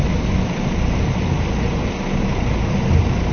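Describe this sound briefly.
Large diesel coach engine running as a bus moves across the lot: a steady low engine sound with no sharp events.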